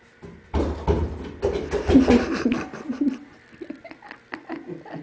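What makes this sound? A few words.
laughter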